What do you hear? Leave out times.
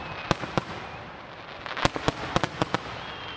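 Starmine fireworks barrage of large shells: sharp bangs in quick succession over a dense crackle, with thin whistles that fall in pitch again and again.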